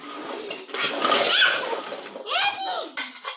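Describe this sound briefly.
A child vocalizing in play without clear words.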